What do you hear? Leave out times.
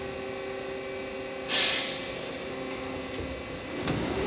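CNC lathe humming steadily.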